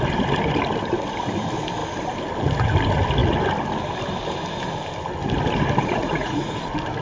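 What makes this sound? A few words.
scuba bubbles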